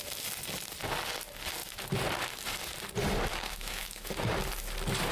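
Crumbled pieces of dyed chalk crunching and grinding as bare hands squeeze them in loose powder: a dense, gritty crackle, with several harder squeezes in the second half.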